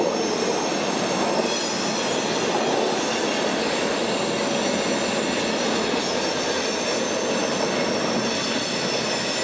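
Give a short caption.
CSX freight train of refrigerated juice boxcars rolling past on steel rails in a steady, continuous rush of wheel and car noise, with thin high-pitched wheel squeal held above it.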